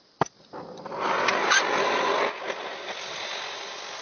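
Cutting torch burning a vent hole through the steel plate of a smoker fire box. A click just under half a second in, then a hissing rush starts that is loudest for about a second and a half and then settles to a steadier, lower hiss.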